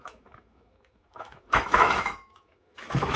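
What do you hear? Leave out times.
Packaging inside a cardboard box rustling and scraping as the contents are handled, in five separate bursts with quiet gaps between.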